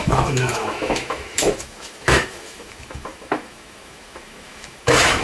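A wrench knocking and clicking against a hydraulic pump's dump block as the dump valve is worked loose: a handful of sharp, separate metal knocks, the loudest a little past one and a half seconds in and a longer clank near the end.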